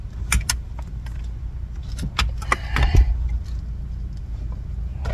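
Scattered light clicks and rattles of wires and plastic wiring-harness connectors being handled in a dashboard radio opening, with a louder cluster of clicks near the end, over a low steady hum.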